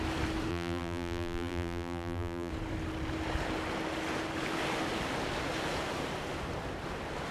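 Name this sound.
ocean waves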